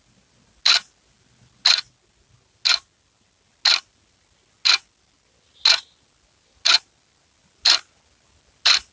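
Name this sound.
clock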